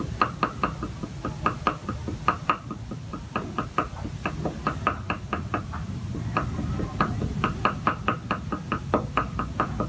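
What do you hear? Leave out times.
Cleaver mincing red chilies on a round wooden chopping board.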